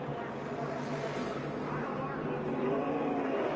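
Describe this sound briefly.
NASCAR Sprint Cup stock cars' V8 engines running on pit road, the pitch gliding up and down as cars pass and accelerate.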